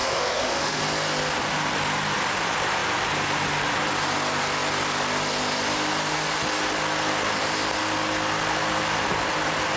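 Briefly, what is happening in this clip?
Kasinski Comet GTR motorcycle's V-twin engine running at fairly steady revs on the move, heard from the rider's seat. It is nearly buried under a loud, steady rush of wind and road noise inside a road tunnel.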